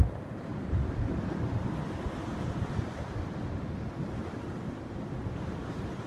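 Sea surf washing against the rocks below the cliff, with wind buffeting the microphone in an uneven low rumble. A brief thump comes right at the start.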